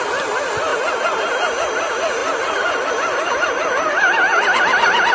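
Whine of a brushless 950KV motor in an RC rock crawler, several tones whose pitch wavers quickly up and down as the truck crawls over rough ground. It grows louder about four seconds in as the truck comes close.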